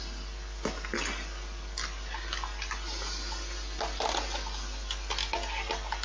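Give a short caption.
Scattered sharp plastic clicks and knocks from handling a mains plug and an extension lead.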